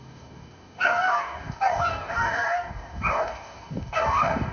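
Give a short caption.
Beagle baying on a rabbit's track.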